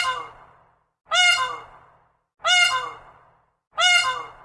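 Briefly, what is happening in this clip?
Peacock call: a short, loud cry that falls slightly in pitch and fades quickly.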